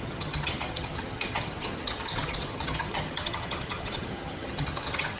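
Typing on a computer keyboard: quick, irregular runs of key clicks, with a brief pause about two-thirds of the way through.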